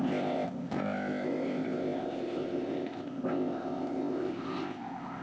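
V8-swapped BMW E36 drift car engine at full throttle, its revs climbing, dropping sharply and climbing again a few times: about a second in, around three and a half seconds in, and near the end.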